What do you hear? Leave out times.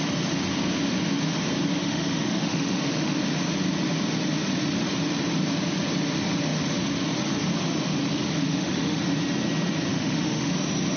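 De Havilland Twin Otter's Pratt & Whitney PT6A-27 turboprop engines running steadily. A constant low propeller drone carries a thin steady whine on top.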